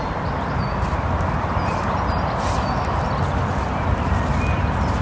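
A horse walking on grass, its hooves landing in soft, uneven footfalls.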